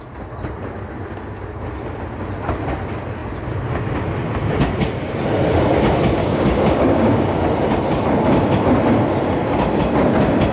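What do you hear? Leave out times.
An electric train crossing a girder bridge.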